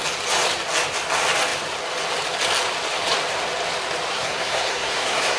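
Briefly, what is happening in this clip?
Long motorised Lego City passenger train (set 60197) rolling on plastic track.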